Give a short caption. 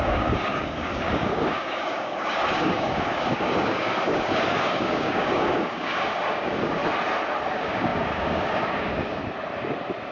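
Boeing 737-800's CFM56 jet engines just after touchdown.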